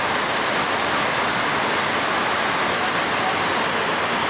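Muddy floodwater rushing in a fast torrent along a flooded street, a loud, steady rush of water.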